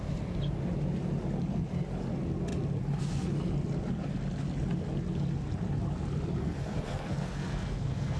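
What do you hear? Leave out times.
Fishing boat's engine running with a steady low drone, under wind and water noise.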